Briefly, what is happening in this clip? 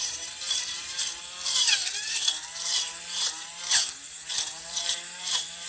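Handheld grass trimmer with a spinning toothed disc blade running and cutting weeds: a steady motor hum whose pitch dips as the blade bites into the growth, with sharp clicks from the blade striking grit and stones.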